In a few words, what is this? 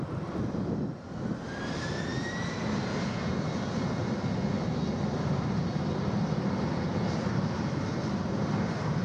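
jet engine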